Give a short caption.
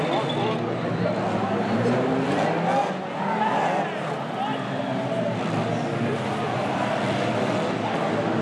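Several banger racing cars running flat out together, their engines revving up and down over each other, with the odd bang of cars colliding.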